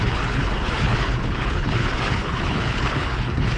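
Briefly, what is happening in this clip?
Torrential rain drumming on a car's windshield and roof, heard from inside the car: a steady, loud, dense rush with a deep rumble underneath.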